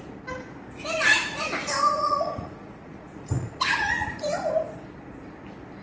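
Young girls' high-pitched voices in two short playful stretches of vocal sounds that rise and fall in pitch, with a soft knock just before the second.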